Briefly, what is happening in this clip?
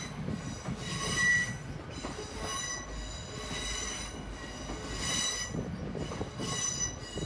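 Steel train wheels squealing in repeated, pulsing bursts as a departing train grinds round curved track and pointwork, over a low rumble from the wheels.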